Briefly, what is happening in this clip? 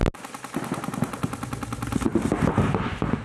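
Paintball markers firing strings of rapid shots, popping in quick succession.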